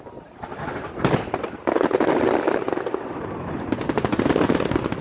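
Aerial fireworks shells bursting: a single bang about a second in, then a dense rapid crackling of many small pops from about two seconds on.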